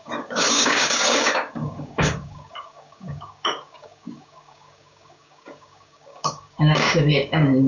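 Kitchen utensils and containers being handled: a short noisy scrape about half a second in, then a few sharp clinks and clicks spread over the next several seconds as seasoning is spooned out for the wok of noodles. A voice starts near the end.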